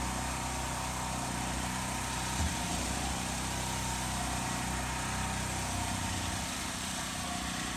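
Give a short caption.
Small gasoline engine running steadily at a constant speed.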